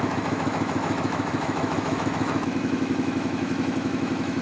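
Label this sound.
engine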